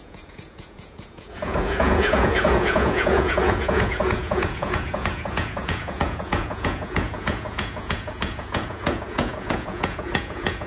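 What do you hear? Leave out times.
A power hammer pounding a red-hot length of steel wire rope, a fast, heavy run of blows over a low rumble, as the cable strands are forged together for a knife.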